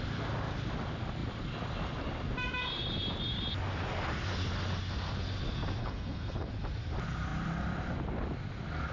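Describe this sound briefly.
Motorcycle running through city traffic, a steady engine and road rumble heard from the moving bike. Vehicle horns toot briefly.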